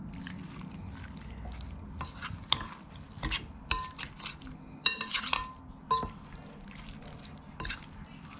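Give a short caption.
Metal spoon clinking against a glass mixing bowl while stirring sliced raw beef coated with cornstarch for a marinade.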